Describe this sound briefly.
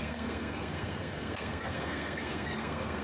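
Passenger coaches rolling past slowly, a steady rumble of wheels on rail with scattered sharp clicks as the wheels cross rail joints.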